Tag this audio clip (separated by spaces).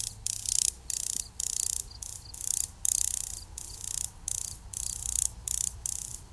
grasshopper insect